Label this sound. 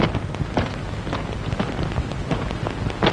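crackling noise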